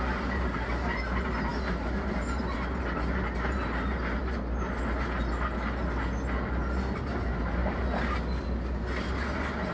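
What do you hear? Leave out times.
Tracked earthmoving machine at work: its diesel engine running with a steady low rumble, and a steady high squeal from the steel tracks.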